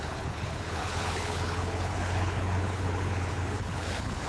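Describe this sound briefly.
Golf cart driving at a steady low speed: a constant low drone from the cart, with wind rumbling on the microphone.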